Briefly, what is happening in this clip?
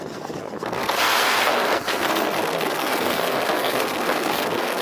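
Loud, steady rush of wind over a phone microphone on a moving motorcycle.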